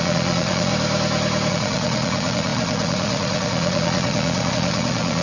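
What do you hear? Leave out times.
A freshly rebuilt Saturn S-Series 1.9-litre DOHC four-cylinder starting for the first time.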